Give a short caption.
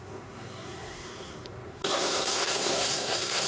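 Stick welding with Lincoln 8018 low-hydrogen rods.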